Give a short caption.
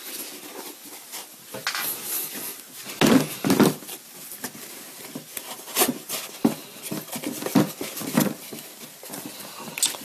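Handling noise from hands turning and rubbing a sneaker close to the microphone: irregular rustling, scraping and small knocks.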